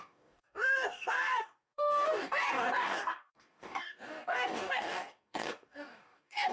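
A run of short coughs, throat-clearing and groan-like vocal noises, about a dozen bursts with brief gaps between them.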